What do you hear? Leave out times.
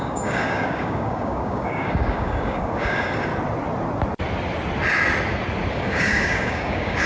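A hiker's own breathing close to the microphone while walking the trail.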